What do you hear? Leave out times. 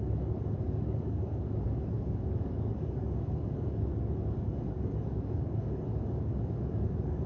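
Steady cabin noise inside a Bombardier CRJ-700 regional jet in its climb: a constant low rush of airflow with the drone of its rear-mounted GE CF34 turbofans, unchanging throughout.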